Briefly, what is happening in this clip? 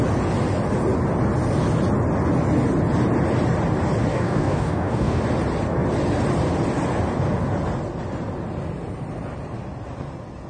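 Freight train running past across a steel truss railway bridge.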